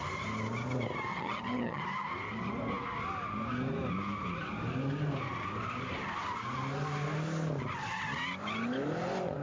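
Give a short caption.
A car doing donuts: tyres screeching as they spin and slide on asphalt, under a high-revving engine whose pitch swings up and down.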